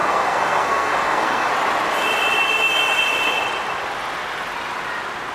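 Train running along the track, a steady rushing noise of wheels on rail, with a high wheel squeal about two seconds in that lasts about a second and a half; the noise then fades as the train draws away.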